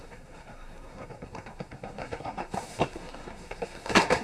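Cardboard box being handled and slid against its cardboard sleeve: light rubbing and small clicks, then a quicker, louder run of scraping ticks about three and a half seconds in.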